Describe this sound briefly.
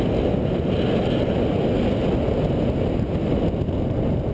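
Steady, loud wind noise on the microphone from the airflow of a paraglider in flight, a low rushing buffet with no break.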